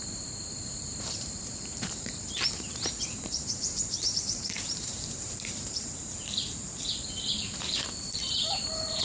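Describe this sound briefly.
Steady high-pitched drone of insects.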